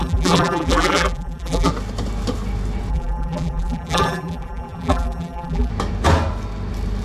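Sandwich toppings being laid on by plastic-gloved hands at a food counter: about five short clatters and rustles over a steady low hum.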